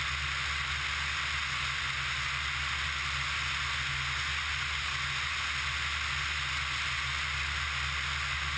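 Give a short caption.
Steady drone of a Pipistrel Virus ultralight's Rotax 912 engine and propeller in level cruise, under a constant rush of airflow over the outside of the airframe. Nothing changes in pitch or level.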